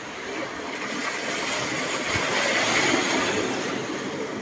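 Sea water washing in over a pebble shore: a rush that swells to a peak about three seconds in and then fades.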